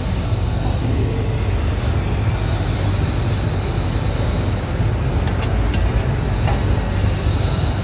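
Metal spatulas scraping and spreading ice cream across a steel cold plate over a steady low rumble, with two sharp metal-on-metal clicks about five and a half seconds in.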